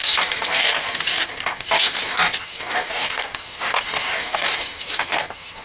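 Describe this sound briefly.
Inspection camera and its cable rubbing and knocking against the masonry flue walls as the camera moves down the chimney: an irregular run of scrapes and clicks over a steady hiss.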